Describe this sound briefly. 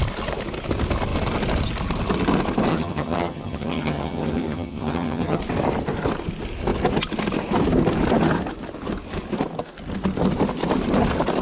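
Mountain bike descending fast on a rocky dirt trail: tyres rumbling and crunching over stones and roots, the bike rattling with irregular knocks over bumps, and wind buffeting the microphone.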